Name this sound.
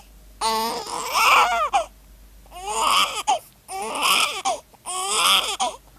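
crying voice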